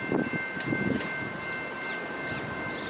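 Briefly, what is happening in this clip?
Passenger train standing at a station, its equipment giving a steady high-pitched whine, with a couple of knocks.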